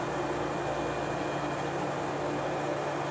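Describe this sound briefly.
GE H80 turboprop engine of a DHC-3 Turbine Otter floatplane running at low power while taxiing on the water, heard from inside the cockpit as a steady low hum under a hiss.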